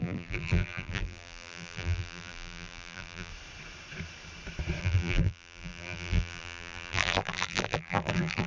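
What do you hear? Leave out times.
Mountain stream rushing over rocks, heard up close, with thuds and knocks from the camera being handled.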